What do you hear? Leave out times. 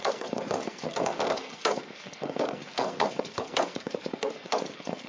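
Many Marine service rifles firing at once along a rifle-range firing line: a dense, irregular stream of overlapping shots that never stops.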